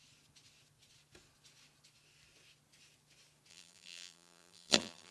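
A paintbrush stroking citrus solvent onto the back of a laser-printed paper image lying on cloth: faint, soft swishes, two or three a second. A single sharp knock near the end is the loudest sound.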